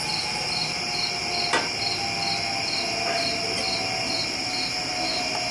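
Crickets chirping steadily in an even rhythm of about three chirps a second, over a steady high insect drone. A single sharp knock about two seconds in.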